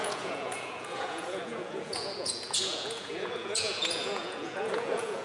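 Table tennis balls clicking on tables and bats in a large hall, over a murmur of voices. A few short, high squeaks come about two to three and a half seconds in.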